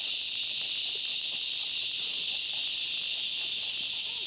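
Steady chorus of cicadas, an even high-pitched shrilling that holds without a break.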